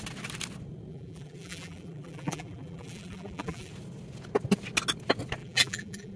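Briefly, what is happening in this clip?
A spoon clinking, tapping and scraping against a stainless steel bowl and a glass bowl as ingredients are mixed by hand: irregular sharp clicks with soft scraping between, over a faint steady hum.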